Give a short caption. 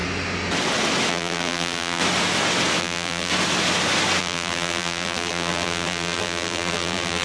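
A ship's engine hum with a steady low tone.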